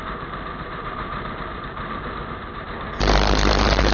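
Ultralight plane's propeller engine idling steadily, muffled as heard from inside the cockpit. About three seconds in, the sound cuts abruptly to a much louder, fuller steady noise.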